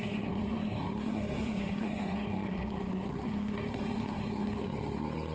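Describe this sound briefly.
Racing go-kart driven hard around a track, heard onboard: a loud, steady motor note whose pitch rises and falls as the kart speeds up and slows for the corners.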